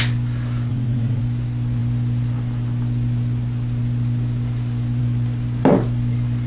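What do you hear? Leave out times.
Wire cutters snipping a floral stem.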